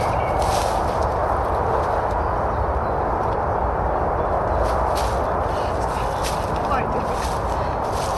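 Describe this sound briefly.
Footsteps crunching and rustling through dry leaf litter, with repeated short crackles, over a steady rushing background noise.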